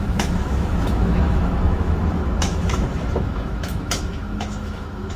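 Oil heating in a wok on a lit gas burner: a faint steady low rumble with scattered faint ticks and crackles from the pan.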